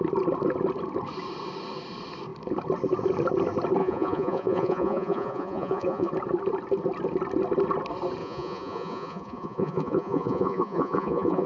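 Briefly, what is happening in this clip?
Scuba diver breathing through a regulator underwater.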